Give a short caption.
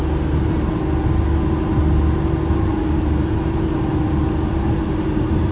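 Road noise inside a car cruising at highway speed.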